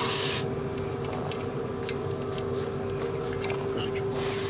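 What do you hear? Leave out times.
Aerosol spray can with a red extension straw hissing as it sprays cleaner onto an outboard cylinder head.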